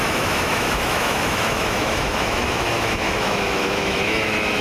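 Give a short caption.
Classic racing motorcycle engine at race pace, heard from on board over heavy wind rush: its pitch climbs through the gears with a sudden drop at each upshift, falls away into the corners, and climbs again on the exits.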